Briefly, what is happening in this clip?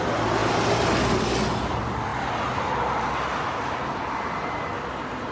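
Steady city road traffic.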